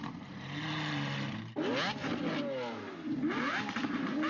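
Lamborghini Aventador SVJ V12 engines running, then, after an abrupt change less than two seconds in, revving repeatedly: the pitch sweeps up and falls back several times, with crackles between the revs.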